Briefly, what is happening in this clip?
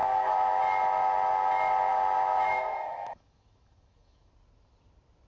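Rumble of a train passing close by.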